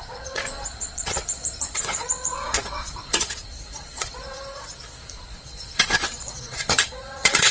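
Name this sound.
chicken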